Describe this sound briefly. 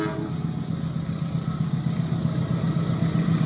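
Diesel locomotive sounding its multi-tone horn in a short blast and running with a steady low engine hum.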